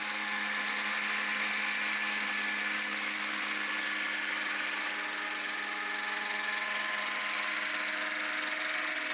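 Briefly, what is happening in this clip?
Radio-controlled AS350 scale model helicopter in flight, its motor and rotors making a steady whine.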